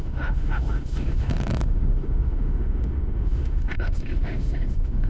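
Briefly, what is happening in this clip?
Road and engine noise inside a moving car's cabin: a loud, steady low rumble.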